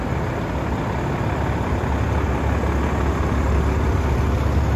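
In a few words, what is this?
truck engine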